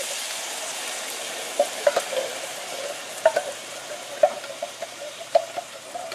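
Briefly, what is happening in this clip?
Chopped vegetables sizzling in oil in a stainless steel skillet while a wooden spoon stirs them, with frequent knocks and scrapes of the spoon against the pan.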